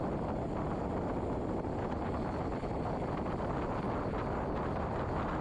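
Steady wind noise buffeting the microphone while riding, heavy in the low end and without any clear engine tone.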